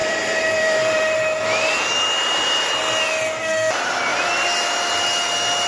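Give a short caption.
CNC router spindle cutting a toy-truck profile into a wooden board, with a vacuum hose nozzle running right beside the bit; together they make a steady whine and rush of air.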